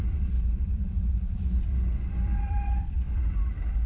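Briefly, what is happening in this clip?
Motocross motorcycle engines running with a deep, steady rumble.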